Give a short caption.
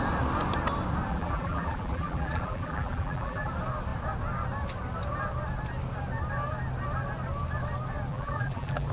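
A dense, constant chatter of many birds calling at once, over a steady low hum.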